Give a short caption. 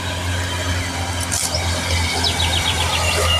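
Pepper plant leaves rustling in short bursts as a hand parts and handles the foliage.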